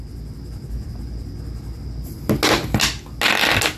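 Two dice rolled across a hard tabletop: quiet at first, then a few short clicks and a longer clatter in the second half.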